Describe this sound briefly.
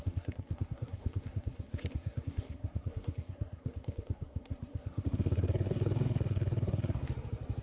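Small single-cylinder engine of a Honda step-through motorcycle running with a fast, steady low pulse.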